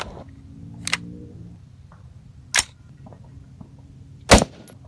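Three rifle shots from a 14.5-inch Colt SOCOM AR-15 with a bare muzzle, firing 5.56 M193: short sharp cracks about two and a half seconds in, then two more close together near the end, the last the loudest. Two fainter clicks come before them.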